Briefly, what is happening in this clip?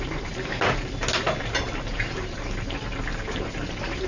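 Brown stew fish simmering in a stainless steel pan, a low steady bubbling, with a few sharp clinks of a spoon against the metal pan.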